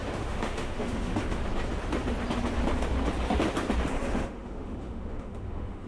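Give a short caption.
Elevated metro train passing on its track: a loud running rumble full of rapid wheel clicks and clatter.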